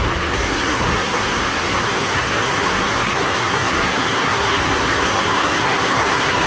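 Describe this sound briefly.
River water rushing over rocks in a small cascade: a steady hiss of flowing water that grows gradually louder.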